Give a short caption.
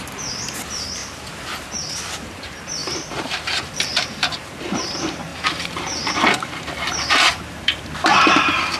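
Metal clinks and clanks from a cooking pot and the plate of steamed fish being handled.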